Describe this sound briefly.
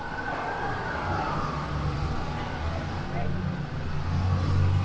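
Emergency vehicle siren wailing.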